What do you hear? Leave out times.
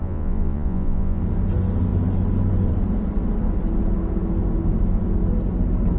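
Inside the cabin of a BMW E60 530i on the move: the 3.0-litre straight-six petrol engine hums steadily over tyre and road noise.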